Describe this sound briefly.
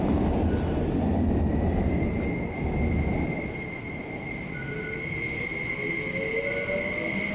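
MTR SP1900 electric multiple unit pulling out of the platform and accelerating.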